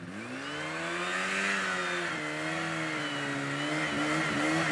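Two-stroke snowmobile engine running as the machine approaches: its pitch rises in the first second or so, then wavers with the throttle, and the sound grows steadily louder.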